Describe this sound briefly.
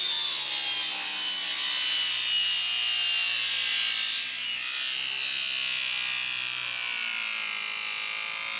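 Angle grinder with a cutting disc running and cutting along a white window sill: a continuous motor whine that rises and falls in pitch as it works.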